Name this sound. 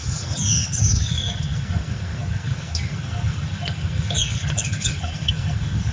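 bird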